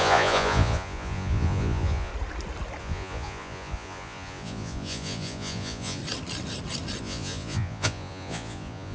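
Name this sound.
stream water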